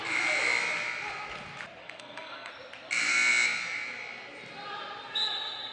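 Referee's whistle blown in two short blasts about three seconds apart, over a basketball bouncing on a gym floor and spectators' voices.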